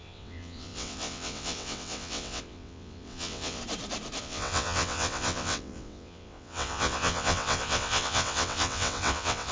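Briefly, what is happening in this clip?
An onion being grated on a stainless-steel box grater.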